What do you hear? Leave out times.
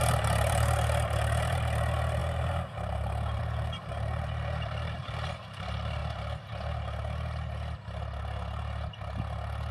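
Mahindra tractor's diesel engine running steadily under load as it pulls a cultivator through the soil.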